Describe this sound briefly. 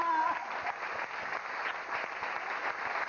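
Studio audience applauding steadily.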